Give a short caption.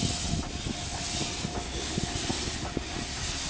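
Isle of Man Railway No. 13 Kissack, a Beyer Peacock 2-4-0 tank steam locomotive, moving slowly with steam hissing in pulses from its open cylinder drain cocks.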